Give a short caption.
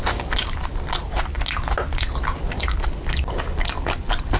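Close-miked eating sounds: chewing with wet mouth clicks and smacks as biryani rice and chicken curry are eaten by hand, along with the squish of fingers working through the rice. The clicks come thick and irregular.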